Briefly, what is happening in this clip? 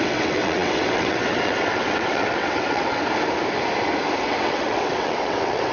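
ED4M electric multiple unit departing and running past close by: wheels on the rails and a whine from the traction motors in several tones that rise slightly in pitch.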